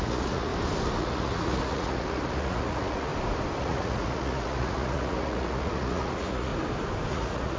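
Steady low rumbling outdoor background noise, with a few faint brief hisses near the start and around six and seven seconds in.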